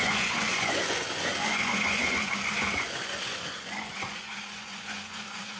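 Electric hand blender with a chopper bowl attachment switched on and running steadily, chopping onion and carrot for a sofrito. The motor cuts in suddenly and gets a little quieter after about three seconds.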